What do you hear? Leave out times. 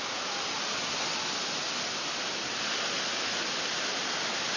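Air pump blowing air through a hose into an inflatable vinyl wolf's leg chamber as it fills: a steady rushing hiss.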